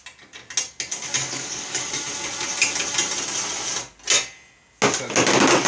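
A power tool fastening hardware on a lawn cart's handle, run in short bursts: a rapid rattling run of about three seconds, a brief burst, then a louder burst of about a second near the end.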